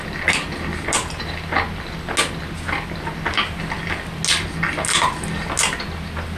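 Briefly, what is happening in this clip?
A person chewing a mouthful of shawarma.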